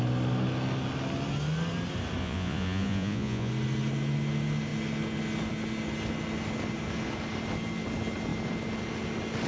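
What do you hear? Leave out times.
Snowmobile engine revving up as it pulls away.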